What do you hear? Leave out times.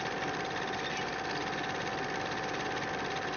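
Film projector running: a steady whirring hiss with a fast flutter and a faint steady hum-tone.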